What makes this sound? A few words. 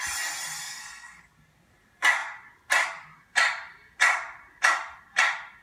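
clapping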